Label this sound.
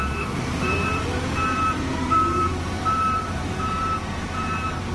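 backup alarm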